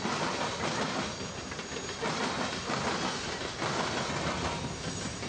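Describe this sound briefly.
Freight cars of a passing freight train rolling by, loud and steady, with wheels clacking in repeated groups over the rail joints.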